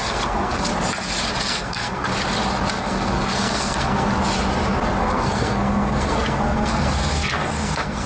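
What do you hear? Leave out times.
Paper rustling, with light taps and scrapes, as a kraft-paper notebook's pages are turned and pressed flat and a sticker sheet is handled. It comes in many short, irregular strokes over a steady low hum.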